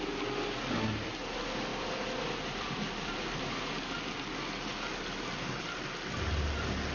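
Toy electric trains running on three-rail O-gauge track, a steady rolling rumble of wheels and motors. A low hum joins about six seconds in.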